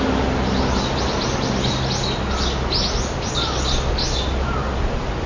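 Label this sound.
bird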